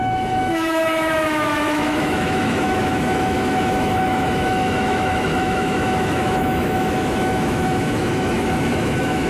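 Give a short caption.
Railway level-crossing warning alarm ringing with a steady tone.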